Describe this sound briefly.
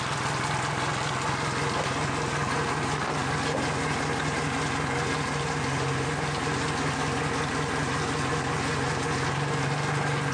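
Yamaha 115 outboard motor running on a stand out of the water, with cooling water splashing from its lower unit.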